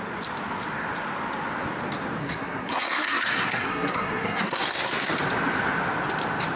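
Footsteps scuffing and crunching on a gritty concrete sidewalk, a run of sharp little ticks. Two short bursts of hiss come about two and a half and four and a half seconds in.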